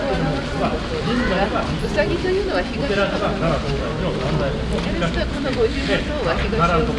nikkō, tōshō-gu shrine, walkway - nikkō, tōshō-gushrine, walkway
on the walkway to the famous traditional nikkō tōshō-gū shrine, build 1636 - footsteps on the stoney uphill path, two guides explaining the location to japanese visitors
international city scapes and topographic field recordings